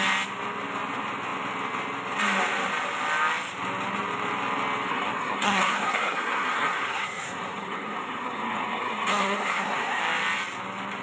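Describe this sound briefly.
Small petrol engine driving a forage chopper, running steadily.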